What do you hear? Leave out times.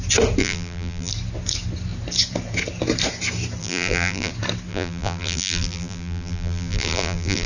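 Close-up chewing and biting of grilled chicken and raw vegetables: a run of short, irregular crunchy clicks and wet mouth sounds.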